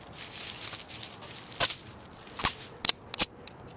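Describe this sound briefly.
Magnesium fire starter being scraped and struck over a pile of dry leaves and grass.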